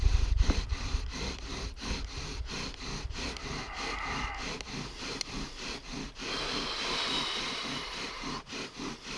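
Bow drill working: a wooden spindle spun in a hearth board by fast back-and-forth bow strokes, wood rubbing on wood in an even rhythm. A high squeal comes in about halfway through. The spindle is burning in its socket in the hearth board, producing smoke before the notch is cut.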